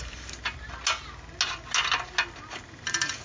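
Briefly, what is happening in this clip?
Metal wrench clinking and clicking against a rusty bicycle's rear axle nut and hub as it is worked loose, in scattered sharp clicks.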